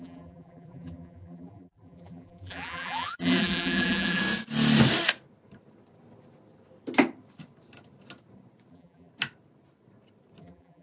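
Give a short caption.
Electric drill boring into a PVC pipe in separate runs, each starting with a rising whine as the motor spins up.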